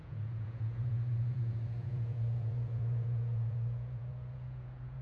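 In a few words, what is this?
vehicle engine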